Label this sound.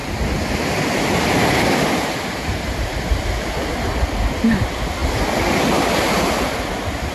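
ocean waves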